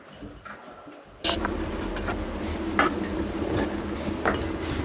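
A glass light bulb being screwed into a vanity-light socket inside a clear glass shade: a few separate light clicks and rubbing of glass on metal. A steady low hum comes in abruptly about one and a half seconds in.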